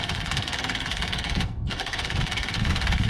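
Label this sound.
impact driver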